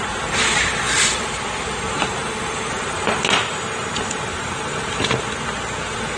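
Steady background hiss, with two soft rustles about a second in and a few sharp clicks, the loudest about three and a half seconds in.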